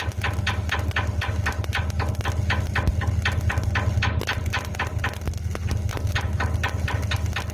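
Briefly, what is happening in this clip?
Overhead stick (electrode) arc welding on a steel hull: the arc crackling and spitting, with an engine running steadily underneath.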